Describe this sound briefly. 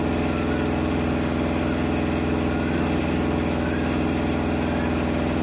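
Portable generator engine running at a steady speed, an unchanging engine hum.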